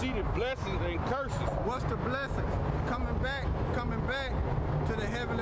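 A man talking, his words unclear, over a steady low rumble.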